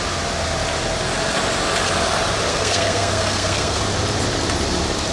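Sedan's engine running as the car pulls slowly forward out of a parking area, growing a little louder as it comes closer, with a few faint clicks.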